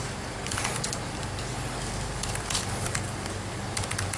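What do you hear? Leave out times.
Typing on a laptop keyboard: a few separate key clicks.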